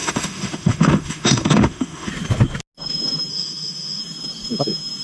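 Several loud knocks and rustles close to the microphone over about a second, starting about half a second in. After a brief gap, a steady high-pitched insect chorus of cicadas or crickets in tropical forest.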